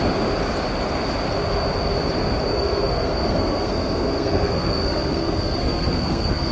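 Steady roar of a Boeing 747's jet engines as it rolls down the runway after touching down, with a steady high-pitched whine throughout.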